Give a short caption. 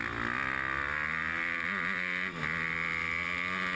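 Off-road motorcycle engine ridden hard, its revs climbing and falling through the gears.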